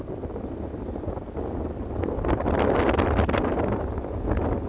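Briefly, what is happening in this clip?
Wind buffeting the microphone over the low rumble of a moving vehicle, with occasional clicks and knocks.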